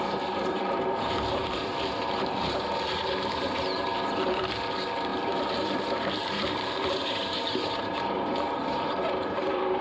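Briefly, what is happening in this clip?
Twin-shaft shredder running, its toothed blades crunching and tearing aluminium drink cans over the steady hum of its drive. Short sharp clicks and knocks from the cans breaking come and go throughout.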